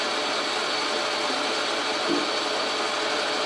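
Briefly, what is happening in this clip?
Logan metal lathe running steadily while turning a 2-inch aluminum rod under power feed: several unchanging tones over a constant hiss.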